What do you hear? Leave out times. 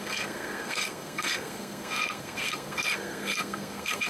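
Cotton bud scrubbing over the plastic hull of a Tamiya SU-76M model kit, wiping off excess wash: faint scratchy rubbing in short strokes.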